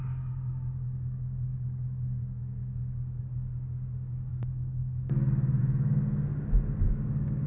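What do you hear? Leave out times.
Ford Mustang GT's V8 engine accelerating, heard from inside the cabin: the pitch climbs and drops back at each gear change over several pulls.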